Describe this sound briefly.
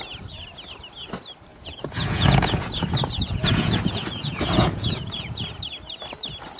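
A crowd of Pekin ducklings peeping nonstop in rapid, high cheeps.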